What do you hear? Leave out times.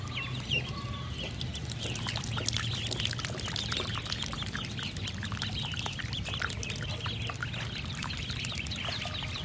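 A flock of ducklings peeping: many faint, high, short chirps overlapping without a break.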